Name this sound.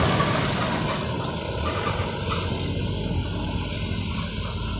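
truck engine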